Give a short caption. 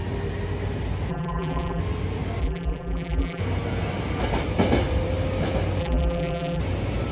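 Hankyu electric train heard from inside the carriage, pulling away and speeding up: the traction motors whine, rising slowly in pitch over a steady low hum.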